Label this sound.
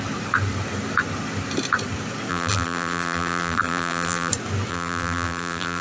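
clicks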